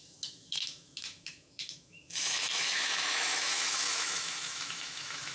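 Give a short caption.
Mustard seeds popping and spluttering in hot sesame oil in a pan, a quick run of sharp crackles.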